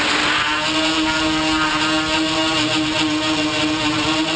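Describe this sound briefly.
TBS Discovery quadcopter's brushless motors and propellers whining steadily in flight, a buzzing hum of several even tones whose pitch wavers slightly as the throttle changes, heard from the camera mounted on the frame.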